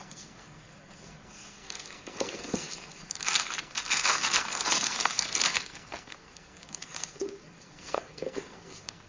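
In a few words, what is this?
packaging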